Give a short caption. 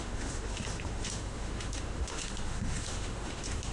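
People eating chicken biryani with their hands: chewing and mouth noises, with many short, irregular clicks and smacks.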